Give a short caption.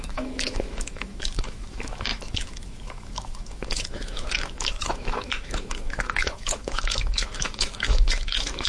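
Close-miked eating of sea snail meat: wet chewing and biting, with a dense patter of small mouth clicks and smacks.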